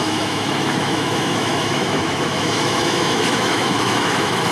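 Jeep Cherokee's engine running steadily as it drives through a sandy off-road course, heard from a distance. A sharp click sounds near the end.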